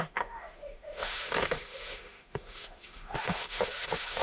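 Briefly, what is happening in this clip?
Scouring pad scrubbing a metal serving tray in quick rasping strokes.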